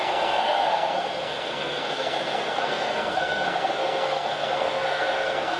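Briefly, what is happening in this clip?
Radio-controlled scale model trucks driving slowly past, their engine sound running steadily.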